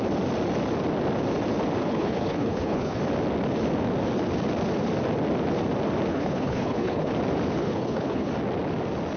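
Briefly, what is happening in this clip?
Steady rushing of sea water and wind at the bow of a large container ship under way.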